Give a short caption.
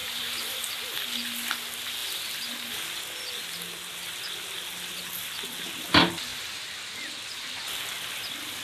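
Beef and sliced peppers sizzling as they fry in a wide wok-style pan, a steady hiss, with a spatula stirring. A few sharp knocks stand out.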